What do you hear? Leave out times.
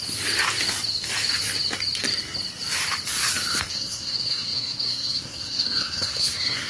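Night insects chirping in a steady, high, pulsing trill, with scattered footsteps and rustling of leaves and branches in the undergrowth.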